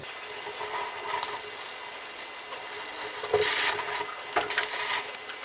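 Brinjal (eggplant) skin crackling as it chars directly over a gas burner flame. Metal tongs click against it as it is gripped and turned, sharpest about three and a half and four and a half seconds in.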